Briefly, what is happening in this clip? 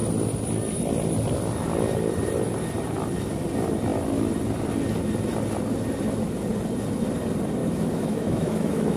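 Helicopter running on the ground.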